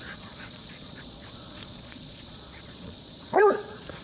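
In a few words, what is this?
dog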